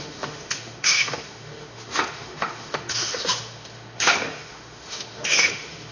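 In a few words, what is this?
fork in pan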